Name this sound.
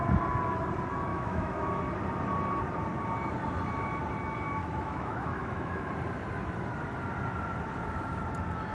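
reversing alarm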